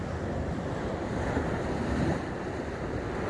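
Surf breaking and washing up a sandy beach in a choppy sea, a steady rush that swells and eases, with wind buffeting the microphone.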